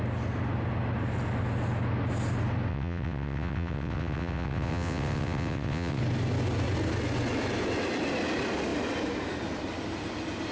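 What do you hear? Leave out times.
Norfolk Southern GE ES40DC diesel-electric locomotive running with a deep steady hum as it approaches and passes.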